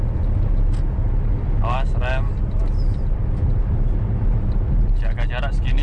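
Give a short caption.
Steady low engine and road rumble inside the cabin of a 2014 Suzuki Karimun Wagon R cruising at highway speed. A person's voice comes and goes over it.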